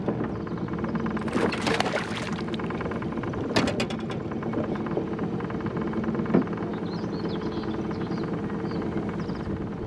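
A small boat motor runs steadily while a hooked pike is landed beside an aluminium boat. About one and a half seconds in there is a splash as the fish thrashes at the surface, and later two sharp knocks.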